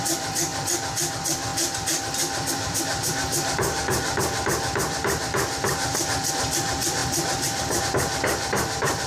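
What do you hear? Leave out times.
A 50 kg pneumatic power forging hammer cycling.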